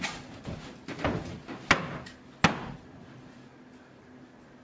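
A few sharp knocks or impacts in the first half, the two near the middle loudest, each with a short ringing tail, then a quieter stretch.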